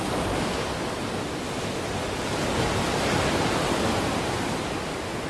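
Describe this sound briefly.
Sea waves breaking and washing over a shore of rounded stones.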